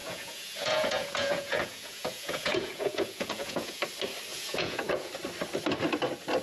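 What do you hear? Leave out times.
Sheet-metal gauge panel being pushed and shifted into a truck's dash bezel by hand: irregular clicks, taps and light knocks of the metal against the bezel.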